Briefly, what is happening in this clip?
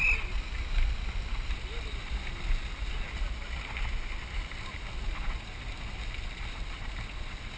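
Mountain bike riding fast over a gravel and dirt trail, heard from a helmet camera: wind buffeting the microphone over the rumble of the tyres, with scattered sharp clicks and rattles from the bike.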